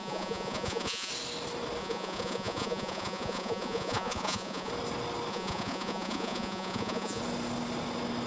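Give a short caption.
Blown film extrusion line running.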